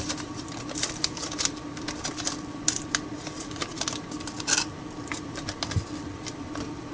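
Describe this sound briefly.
Thin 50 g origami paper crackling and rustling as fingers fold and crease a multi-layered model, in quick, irregular clicks and crinkles.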